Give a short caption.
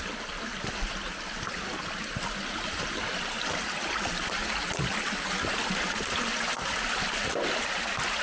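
A small mountain stream trickling steadily over rocks, with irregular clicks of footsteps on a stony trail.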